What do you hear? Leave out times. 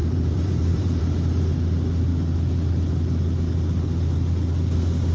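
Steady low drone of an airliner's engines and rushing air, heard inside the passenger cabin during descent.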